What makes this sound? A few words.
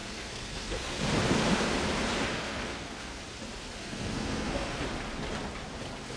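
sea waves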